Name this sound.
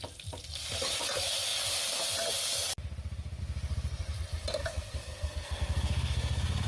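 stir-frying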